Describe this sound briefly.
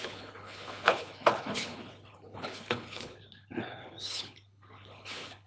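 A knife cutting into a boiled meat sausage on a wooden board while the meat is handled, giving wet, squishy cuts with a few sharp clicks. A steady low hum runs underneath.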